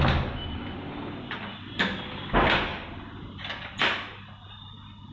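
Wooden front door being closed and locked: its surface-mounted rim lock clicking several times as the knob and bolt are worked, with a heavier knock about two and a half seconds in.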